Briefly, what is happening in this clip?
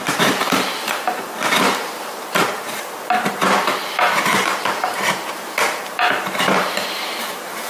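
Steel bench chisel pared and chopped by hand into a wooden rail to cut a shallow recess: a run of irregular, crisp cutting and cracking strokes as the edge severs the wood fibres.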